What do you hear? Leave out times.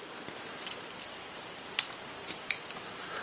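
Plastic pry tool and thin metal blade scraping and clicking against a Nexus 7's glass and bezel as the glass is pried off its adhesive: scattered sharp clicks.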